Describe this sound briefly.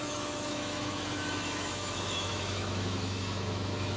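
Steady machine hum of woodworking-shop machinery running.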